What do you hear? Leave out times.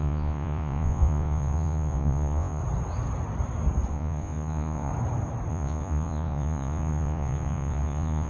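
Insects trilling.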